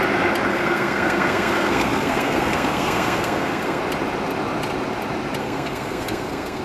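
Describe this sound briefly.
Road and engine noise heard from inside a car.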